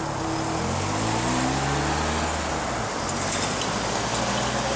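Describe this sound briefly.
A diesel train passing over the level crossing, its engine note sliding in pitch as it goes by.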